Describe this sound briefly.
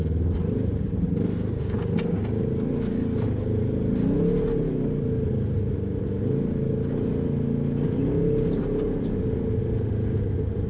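Polaris RZR XP 1000 side-by-side's twin-cylinder engine working at low speed, its pitch rising and falling as the throttle is fed on and off while crawling over rock. Scattered knocks and scrapes of the machine on the rocks come through the engine sound.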